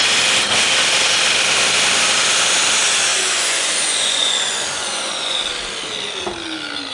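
Festool track saw running on its guide rail as it cuts a chamfer along the edge of a pine tabletop. About halfway through, the motor's whine falls steadily in pitch as the saw winds down.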